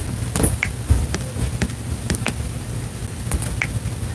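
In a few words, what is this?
phone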